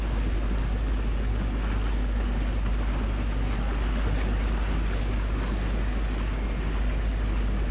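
Boat under way: steady wind rumble on the microphone and water noise, with a faint low engine hum underneath.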